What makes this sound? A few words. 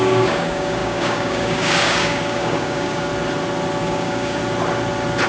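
workshop hum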